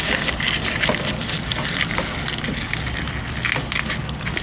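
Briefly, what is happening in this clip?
Corrugated plastic split wire loom crinkling and crackling as hands pry it open and tuck a wire inside. There are irregular small clicks throughout.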